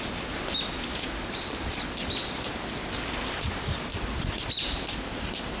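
Dry fallen leaves rustling in short, quick flicks as a pale thrush tosses leaf litter aside while foraging, with a few short high chirps from a bird, the loudest nearly five seconds in.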